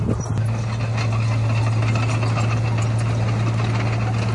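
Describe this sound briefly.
Heavy diesel earthmoving machinery running steadily under load: a deep, constant engine drone with broad mechanical clatter and grinding over it.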